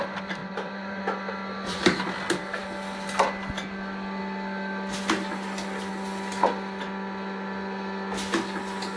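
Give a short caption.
Automatic pot filling machine running through its cycle.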